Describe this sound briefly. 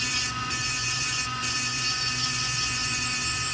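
Handheld mini rotary tool running steadily with a high whine, its spinning bit grinding the broken edge of a phone circuit board.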